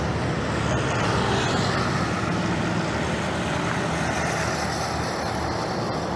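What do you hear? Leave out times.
Road traffic passing on a highway, a steady rushing noise of vehicles that slowly fades.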